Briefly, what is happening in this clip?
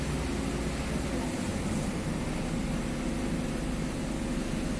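Cabin noise inside a moving LiAZ 5292.21 city bus: the engine and road noise running steadily, with a faint constant whine.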